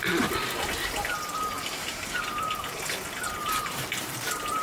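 A bird calling, a short chirp repeated about once a second, over a background of scattered faint clicks and crackle, with one sharp knock just after the start.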